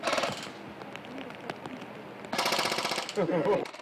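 Replica airsoft rifles firing in full-auto bursts of rapid clacking: a short burst just after the start and a longer one, under a second, about two and a half seconds in.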